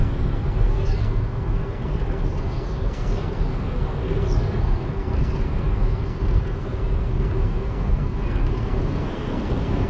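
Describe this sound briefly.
Street traffic heard from a moving motorcycle: a steady engine and road rumble.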